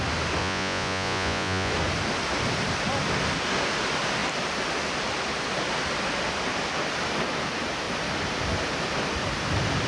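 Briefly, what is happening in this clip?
Tall waterfall, about 60 m, plunging onto its pool: a loud, steady rush of falling water, with wind buffeting the microphone.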